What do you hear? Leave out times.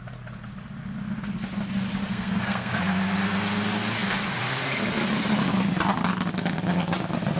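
Rally cars driven hard one after another on a wet, muddy stage: a Mitsubishi Lancer Evolution and a Ford Focus rally car among them, their engines revving up and falling back through gear changes, with tyre and gravel noise.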